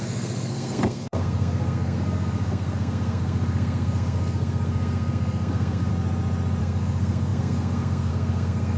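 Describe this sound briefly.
A fishing boat's engine running with a steady low drone.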